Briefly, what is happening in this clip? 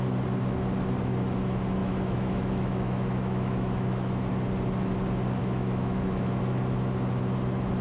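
Ikarus C42 light aircraft's engine and propeller running steadily at climb power, a constant drone with a low hum and a steady overtone above it.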